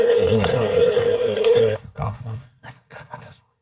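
Telephone ringback tone of an outgoing call played over a speaker: one steady ring about two seconds long, the call not yet answered. A few faint voice sounds follow.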